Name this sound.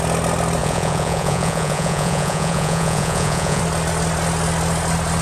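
diesel engine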